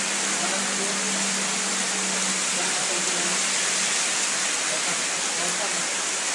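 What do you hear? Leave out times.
A steady, loud hiss with faint, indistinct voices murmuring underneath at times.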